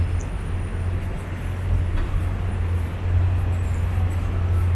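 City street background noise dominated by a steady low rumble.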